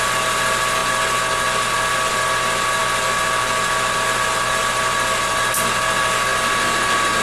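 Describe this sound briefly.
Metal lathe running at a steady speed during single-point threading of a stainless steel part: an even machine whine of several steady tones over a low hum.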